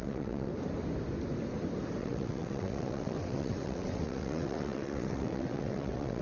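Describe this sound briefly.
Ocean surf washing in with wind buffeting the microphone: a steady, even rush of noise.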